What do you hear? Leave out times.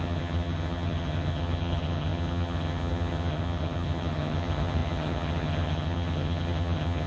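Helicopter cabin noise in steady flight: a loud, deep rumble of the rotor and engine with a constant whine over it.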